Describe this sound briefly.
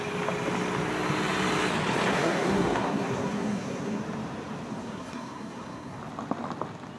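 Steady rushing road and wind noise heard from a moving vehicle, swelling a few times.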